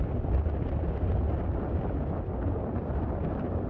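Wind buffeting the microphone: a loud, steady, low rumble that covers any sound of the passing tram and road traffic.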